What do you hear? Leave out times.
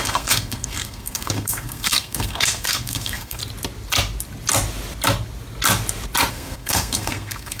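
Hands squeezing and pressing thick slime, trapped air pockets popping in sharp clicks.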